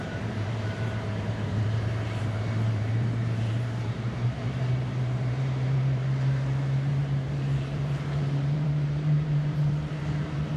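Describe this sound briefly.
Boeing 777-300ER's GE90-115B jet engine starting.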